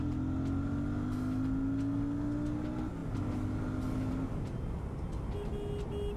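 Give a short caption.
Royal Enfield Super Meteor 650's 648 cc parallel-twin engine under full throttle in a 0–100 km/h acceleration run. The pitch climbs.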